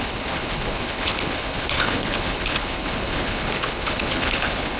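Computer keyboard being typed on: faint single keystroke clicks coming at an irregular pace, over a steady background hiss.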